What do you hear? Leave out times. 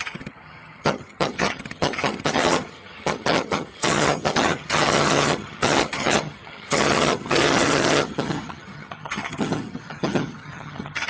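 Machine-gun fire.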